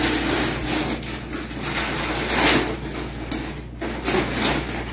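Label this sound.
wrapping paper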